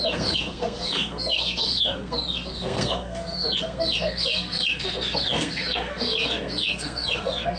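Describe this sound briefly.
Chickens.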